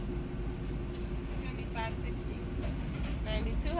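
Car idling, heard from inside the cabin: a steady low rumble with a faint steady hum. A faint voice speaks briefly about two seconds in and again near the end.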